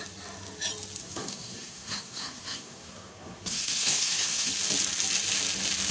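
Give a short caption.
A spatula scraping and clicking under a millet dosa on a hot, oiled dosa griddle.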